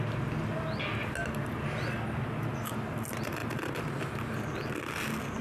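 Crisp fried puri (golgappa) shells being cracked open with the fingers: a handful of sharp cracks and crackles, bunched about two and a half to three and a half seconds in.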